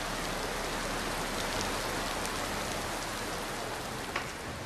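Steady rain falling, slowly fading away toward the end, with a few faint ticks.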